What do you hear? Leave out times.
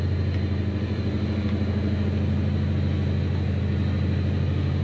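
Wind buffeting the microphone.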